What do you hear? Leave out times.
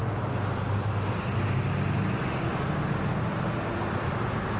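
A heavy diesel engine running under changing load, its note stepping up and down in pitch several times, over a steady rumbling noise.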